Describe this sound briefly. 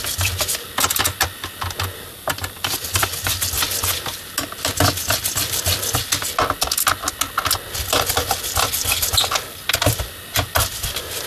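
Irregular plastic clicks and taps of a laptop's bottom case being handled, with a screwdriver on its screws and a hand pressing the case down. A few heavier knocks.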